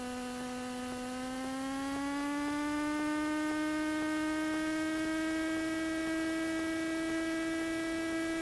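Low, steady electrical whine on a Cessna 207's cockpit audio feed: one clean tone with a ladder of overtones. About one and a half seconds in, its pitch glides up a little, then holds steady.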